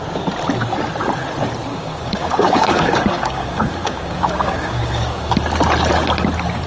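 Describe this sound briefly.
Kayak paddle strokes.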